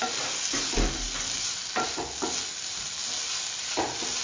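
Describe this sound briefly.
Shallots, tomato and dried red chillies sizzling in hot oil in a pan while a spatula stirs them, scraping and knocking against the pan.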